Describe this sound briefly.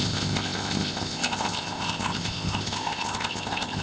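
Milk poured in a thin stream into an aluminium pot of tea on a gas burner, splashing and crackling into the liquid.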